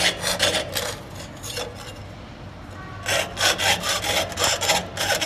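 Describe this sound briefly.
Jeweler's saw blade cutting thin copper sheet: a rapid stroke-by-stroke rasping.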